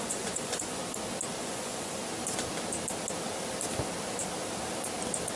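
A dozen or so faint, sharp clicks of a computer mouse button, irregularly spaced, as handwritten strokes are drawn one after another.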